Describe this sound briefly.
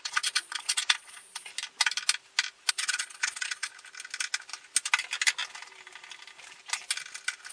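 Screwdriver tightening screws into a plastic refrigerator evaporator cover: a long run of quick, irregular clicks and scrapes.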